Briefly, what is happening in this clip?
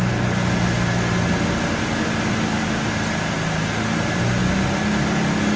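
Steady hum inside an SA139 diesel railcar standing at a station: its engine and auxiliary equipment idling.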